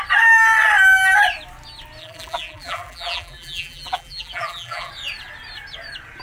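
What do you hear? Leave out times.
Chickens calling.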